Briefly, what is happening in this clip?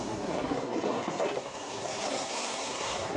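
Snowboard sliding and scraping over packed snow at speed, with wind rushing over the camera microphone.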